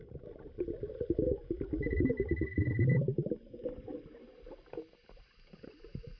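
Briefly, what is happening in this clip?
Underwater sound from a camera below the sea surface: churning water and bubbling as a snorkeler swims and sweeps a metal detector over sand.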